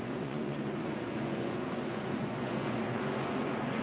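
V8 engines of a field of NASCAR Craftsman Truck Series race trucks droning steadily at low, caution-period pace speed, several engine notes overlapping.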